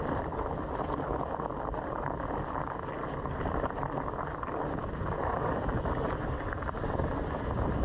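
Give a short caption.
Bicycle riding over a dirt trail: steady rumble of tyres on the ground and wind buffeting the microphone, with occasional clicks and knocks from the bike over rough spots.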